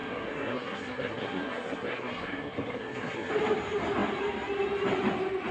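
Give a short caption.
Vagonmash 81-541 metro car heard from inside its cabin while running through a tunnel: steady wheel rumble and rail rattle under the whine of its traction motors. The whine slowly falls in pitch as the train slows.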